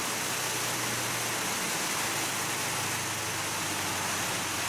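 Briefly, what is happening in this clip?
KTM 690 SMC-R single-cylinder engine running on a dyno in stock form during a power run, its pitch shifting as it is revved, under a loud steady rush of air from the dyno's cooling fan and exhaust extraction.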